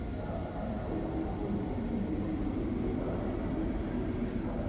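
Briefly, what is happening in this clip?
Railway station hall ambience.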